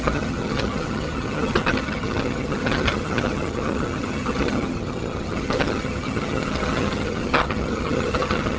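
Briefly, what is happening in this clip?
Mountain bike riding fast down a dirt trail: wind rushing over the microphone, tyres rolling on dirt and the bike rattling, with several sharp knocks as it hits bumps.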